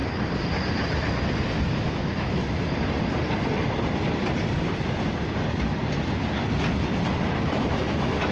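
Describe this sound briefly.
Freight train wagons rolling past at speed.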